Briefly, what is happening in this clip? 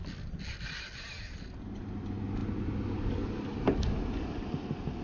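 A short hissing rush.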